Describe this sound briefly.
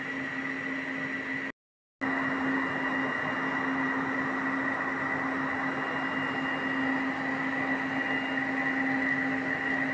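Lohia LOREX 1400HS plastic tape extrusion line running.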